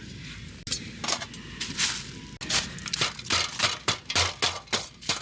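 Camp gear being handled and packed away: a quick, irregular run of hard clinks, knocks and rattles begins about a second in and grows denser toward the end.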